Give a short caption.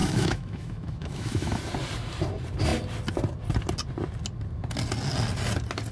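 Snap-off utility knife slicing and scraping through packing tape along the seams of a cardboard box, in irregular bursts with short pauses.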